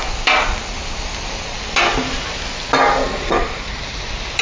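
Shrimp sizzling on the steel top of a flat-top griddle, broken by about four sharp metal clacks and scrapes as a metal spatula works the shrimp and a stainless basting dome is set down over them.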